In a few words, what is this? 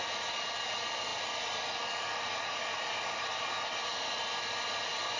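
heat gun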